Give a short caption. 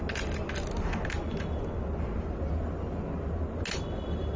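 Olympus XA-2 compact camera being worked by hand.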